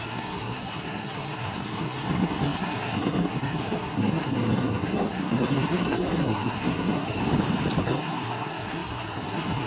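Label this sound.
combine harvester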